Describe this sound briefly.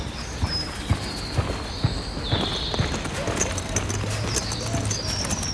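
Outdoor street ambience with small birds chirping and singing.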